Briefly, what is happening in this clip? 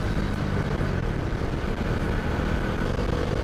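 Bajaj Dominar motorcycle being ridden at speed and gathering pace, its engine note faint under heavy wind rush on the camera mic.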